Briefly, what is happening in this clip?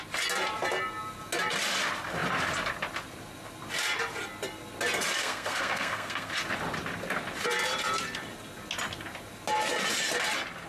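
Fireman hand-firing the coal-burning 1924 Baldwin 2-10-0 Decapod No. 90: a steel scoop scraping into coal and clanking against the firebox door opening in irregular strokes.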